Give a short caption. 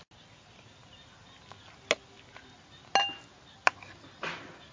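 Metal ladle clinking against an aluminium cooking pot and a serving bowl as soup is ladled out.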